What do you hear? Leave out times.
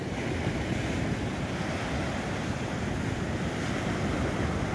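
Ocean surf breaking and washing up a sandy beach, the steady rush swelling and easing as each wave comes in, with wind buffeting the microphone.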